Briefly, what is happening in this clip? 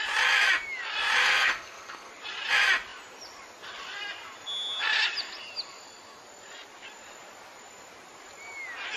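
Birds calling in the surrounding trees.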